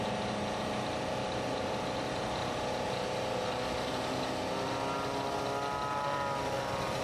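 DLE 50cc single-cylinder two-stroke gas engine of a 27% Extra 330S RC airplane in flight, turning a 22x8 propeller. The engine note runs steadily, then shifts slightly up and down in pitch about halfway through and grows a little louder in the second half.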